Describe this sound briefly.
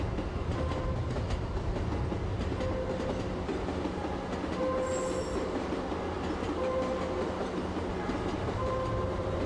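HTM270 shunting locomotive slowly moving the EV-E301 ACCUM train along depot track: a steady low running noise.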